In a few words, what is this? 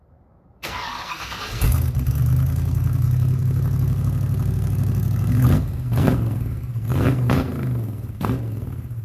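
car engine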